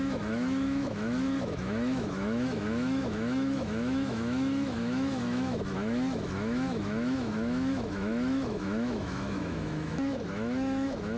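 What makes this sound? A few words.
snowmobile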